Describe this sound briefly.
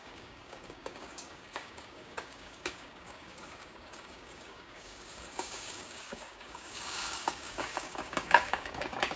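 Scattered light clicks and taps of seeding tools being handled.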